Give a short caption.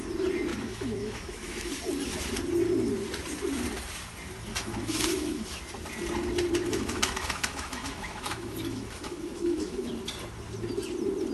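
Racing pigeons cooing, low coos following one another with hardly a break.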